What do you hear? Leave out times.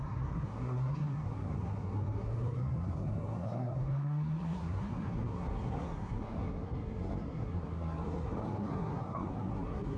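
Wind and road noise from a moving car, heard through an outside-mounted microphone.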